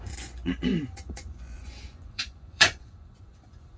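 A few short, sharp snaps as a thick chocolate bar is broken into pieces by hand on a plate. The last snap, near three seconds in, is the loudest.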